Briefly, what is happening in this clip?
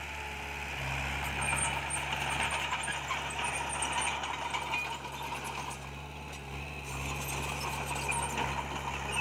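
Small Komatsu crawler bulldozer's diesel engine running steadily under load, with its steel tracks clanking and rattling as it moves.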